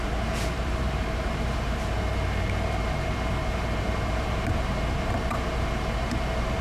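Steady low background hum with a few faint short clicks and scrapes from a hobby knife blade trimming around a guitar's truss rod nut and plug, the sharpest two about four and a half seconds in.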